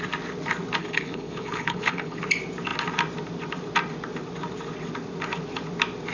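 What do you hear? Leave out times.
Krinkov-style muzzle brake being screwed by hand onto the threaded muzzle of a PAP M92 AK pistol, its spring-loaded detent pin clicking over the notches in the brake.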